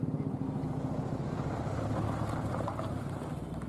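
A motor vehicle engine running close by, a low steady hum that fades toward the end.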